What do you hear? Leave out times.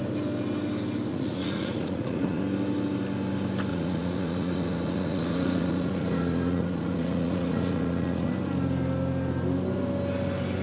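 Excavator's diesel engine running.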